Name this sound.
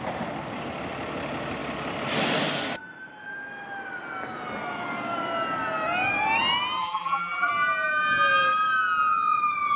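siren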